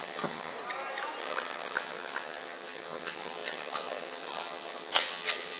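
Badminton rackets striking a shuttlecock in a fast doubles rally: a quick run of sharp hits, some in close pairs, the loudest about five seconds in, over an arena crowd's murmur.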